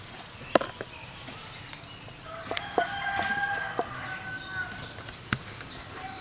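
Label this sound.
rooster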